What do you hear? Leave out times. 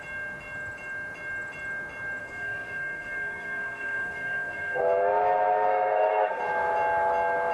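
A diesel-hauled passenger train passing, led by the T-class diesel T356: engine running and wheels clacking.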